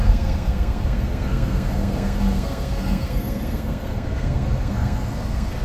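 Road traffic on a city street: a steady low rumble of passing cars that eases off slightly over the few seconds.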